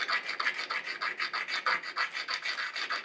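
A piece of quahog shell being ground by hand against a flat stone, shaping it: a quick, even run of gritty rasping strokes, back and forth.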